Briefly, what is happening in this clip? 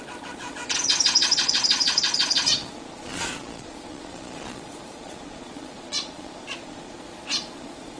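Zebra finches calling.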